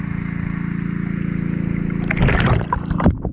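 Underwater sound picked up by a camera on a snorkeler's goggles: a steady droning hum with a faint hiss above it. About two seconds in, a second or so of loud crackling and knocks breaks in, and a lower hum follows near the end.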